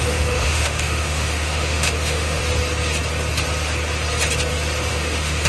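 Portable concrete mixer churning wet concrete in its rotating steel drum over a steady low mechanical drone, with a few short sharp knocks.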